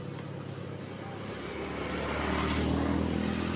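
Motorbike engine approaching and passing close by, growing louder to a peak about three seconds in, then fading.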